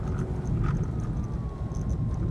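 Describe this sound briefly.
Car engine running and tyres rolling on a wet gravel road: a steady low rumble with scattered small clicks, heard from inside the cabin.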